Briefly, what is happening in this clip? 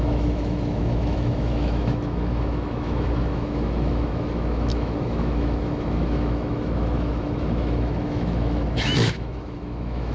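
Air-conditioning condenser running, its compressor and newly fitted outdoor fan motor giving a steady hum with a low pulsing rumble underneath.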